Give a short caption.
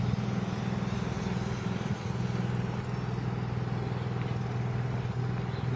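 An engine running steadily at idle, a constant low hum with a fast even pulse.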